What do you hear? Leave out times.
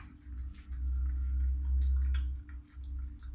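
Australian Kelpie lapping milk from a bowl: a steady run of quick, wet tongue clicks and slurps. A few stretches of low rumble come and go among them.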